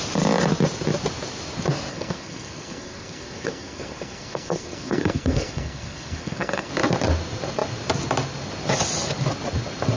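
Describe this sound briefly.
Hands handling an inflated latex balloon: irregular rubbing and squeaking of the rubber under the fingers, with small taps and clicks.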